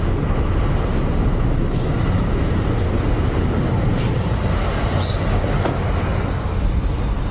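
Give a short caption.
Diesel-hauled commuter train with multilevel coaches pulling past. The locomotive's engine note climbs steadily as it accelerates, under a heavy rolling rumble.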